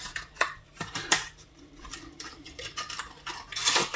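Small cardboard box being opened by hand: a few light clicks and taps of card, then a brief scraping rustle near the end as the contents slide out of the sleeve.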